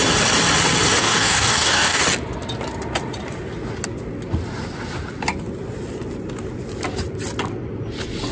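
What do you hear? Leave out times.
A power drill spins a flexible dryer-vent cleaning rod and brush in the duct, giving a steady mechanical whir.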